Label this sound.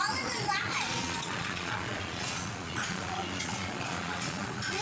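child voice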